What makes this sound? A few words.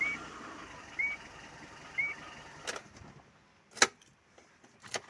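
car alarm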